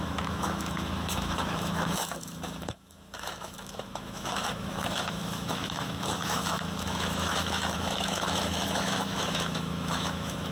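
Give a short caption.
Small toy RC truck running.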